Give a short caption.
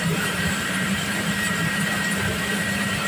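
Steady machine noise of a sweater knitting floor: computerized flat-bed jacquard knitting machines running nearby, a constant low hum with a steady high whine over it and faint irregular clatter.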